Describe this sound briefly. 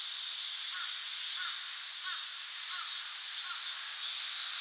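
Chorus of summer cicadas.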